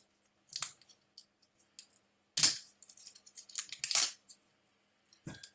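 The seal on a whisky bottle's neck being torn and picked off by hand: a few short, sharp crinkling and scraping noises, the loudest about two and a half seconds in.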